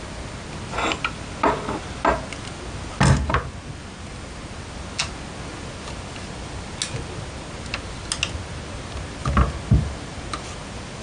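Walther LGM-2 match air rifle's action being worked by hand: a series of sharp metal clicks and clunks, with one heavy clunk about three seconds in and scattered lighter ticks after it.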